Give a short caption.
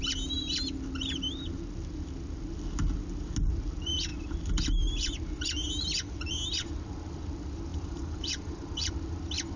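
Peregrine falcon eyases calling in quick runs of short, high chirps that rise and fall, begging while they are fed pieces of prey. Dull low thumps come now and then among the calls.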